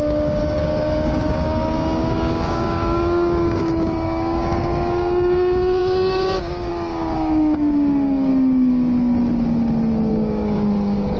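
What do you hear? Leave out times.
Suzuki GSX-R 600 inline-four engine running hard on a race track, with wind noise underneath.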